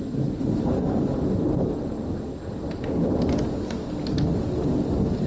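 Thunder rumbling low and rolling, starting abruptly and swelling twice. Scattered raindrop ticks come in over the second half.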